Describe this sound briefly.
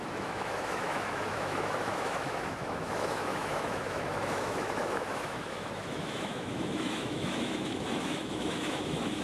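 Fishing boat under way: steady wind buffeting the microphone and water rushing past the hull, with a low engine drone underneath.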